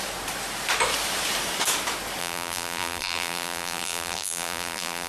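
A few faint, sharp ratchet-wrench clicks, spaced roughly a second apart, as the scooter engine's cylinder head bolts are tightened down.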